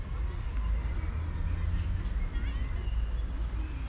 cologne, stadtgarten, mittlere wiese, unter baum
stadtgarten park - mittlere wiese - unter kleinerem baum - baum art: berg ahorn - nachmittags
projekt klang raum garten - soundmap stadtgarten